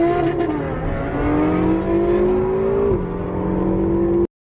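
Sports car engine accelerating hard through the gears: the pitch climbs, drops at an upshift about three seconds in, and climbs again. The sound cuts off abruptly near the end.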